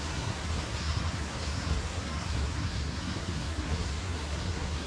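Steady rushing of river water pouring through an irrigation headworks weir, with a deep rumble under the hiss. It cuts off suddenly near the end.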